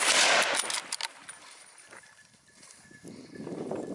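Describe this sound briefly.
Shotgun shots at wild boar.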